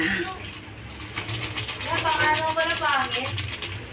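A run of rapid light clicks and ticks while ground pepper is shaken from a packet over fish in a stainless steel pot, with a voice heard briefly over them in the middle.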